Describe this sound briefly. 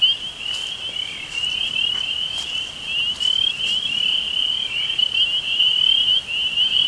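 Dense, steady chorus of trilling insects, a high-pitched buzzing shimmer with no pauses.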